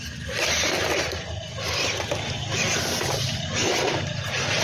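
Radio-controlled toy dump truck driving over stony ground, its small motor and gears running steadily with gravel scraping and crunching under the wheels in uneven surges.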